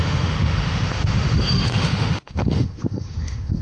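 Steady low outdoor rumble with no clear single source, cut off suddenly a little past halfway; after that it is quieter, with a few scattered clicks.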